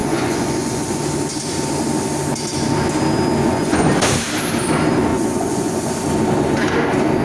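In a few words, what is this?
forging press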